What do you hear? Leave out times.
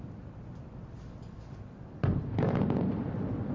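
Aerial firework shells bursting.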